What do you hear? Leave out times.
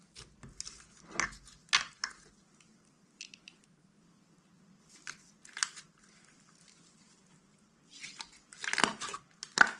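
Hands kneading and stretching slime, making sticky clicks and pops.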